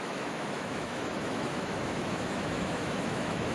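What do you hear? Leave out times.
Ocean surf breaking on a beach: a steady rush of whitewater, with wind buffeting the microphone.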